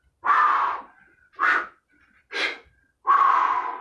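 A man breathing hard under exertion during kettlebell reverse lunges to press. There is a long breath, two short sharp ones, then another long breath.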